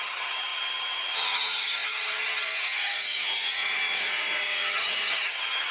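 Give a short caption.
Angle grinder with a thin cutting disc cutting notches into an aluminum composite panel, a steady grinding whine whose pitch sags and recovers as the disc bites in several passes.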